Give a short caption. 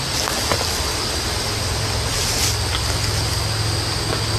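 Steady high insect trilling, like late-summer crickets, over a low steady hum, with a few faint clicks and knocks from someone climbing in the tree.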